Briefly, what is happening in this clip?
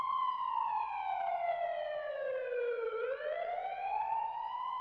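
A warning siren wailing.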